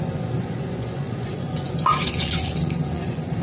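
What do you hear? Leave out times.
Water being poured into a metal pot of chicken curry and stirred in with a wooden spatula, with a few sharp knocks and clicks of the spatula against the pot.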